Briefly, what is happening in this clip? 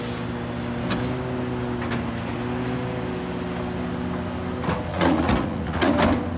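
Hitachi Zaxis 670LCR excavator's Isuzu diesel engine running steadily under digging load.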